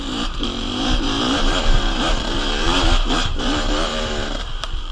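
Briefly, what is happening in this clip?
Beta two-stroke enduro motorcycle engine revving hard under load up a steep, loose hill climb.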